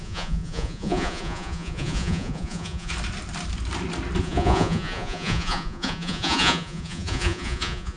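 Rattan keba backpack basket being handled: irregular clicks and creaks of cane strands rubbing and knocking as the basket is moved and a rattan cord is pulled through it.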